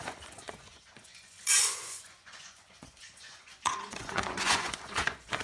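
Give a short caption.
A rice bag rustling as it is handled and tipped, with dry brown rice grains pouring into the inner pot of a rice cooker.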